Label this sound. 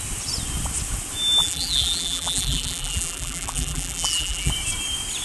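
bird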